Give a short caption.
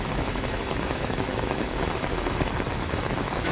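Heavy rain falling steadily on the street.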